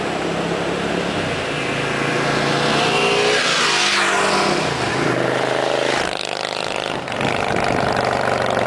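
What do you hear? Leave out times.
Motorcycles riding past on a road, a Yamaha V-Star 650 V-twin on modified stock exhaust pipes among them.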